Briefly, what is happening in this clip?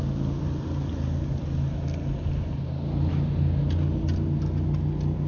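An engine running steadily with a low hum.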